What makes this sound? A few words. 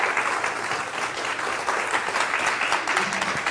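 applause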